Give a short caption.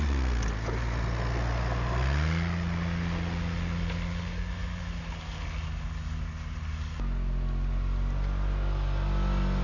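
Kawasaki KRX1000 UTV engine running under load as the machine drives on Camso snow tracks.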